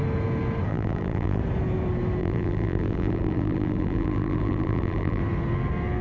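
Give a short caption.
Kawasaki ZX-10R's inline-four engine at racing revs, its pitch climbing in long pulls down the straights and falling away into the corners several times. Heavy wind rush runs underneath.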